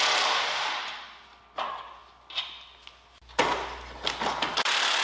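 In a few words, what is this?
power tool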